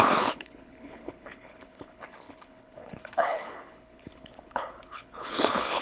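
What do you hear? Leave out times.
Close-miked eating of kimchi ramen: several long, loud noodle slurps.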